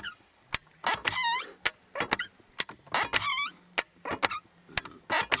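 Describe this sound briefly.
Trewhella monkey grubber hand winch being worked by its lever.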